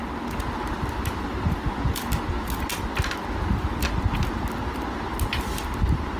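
Eating by hand: fingers pinching up the last rice off a ceramic plate and chewing with mouth clicks, heard as a string of short irregular clicks. A steady low hum runs underneath.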